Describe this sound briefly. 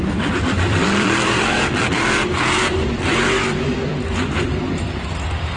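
Loud monster truck supercharged V8 revving up and down over and over, with a few brief drops in throttle.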